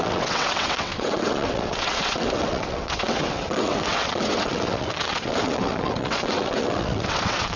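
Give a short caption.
Firework display: aerial shells bursting in a dense, continuous run of bangs and crackling, loud throughout.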